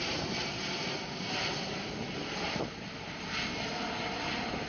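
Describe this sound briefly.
The two CFM56-5B turbofan engines of an Airbus A320 climbing out at takeoff power as the jet passes overhead.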